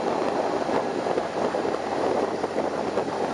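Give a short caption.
Motorcycle riding at road speed: steady, loud wind rush over the microphone with the engine's note running underneath and shifting pitch a few times.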